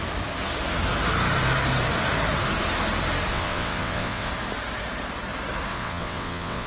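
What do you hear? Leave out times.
Mercedes-Benz Citaro city buses passing on a wet street.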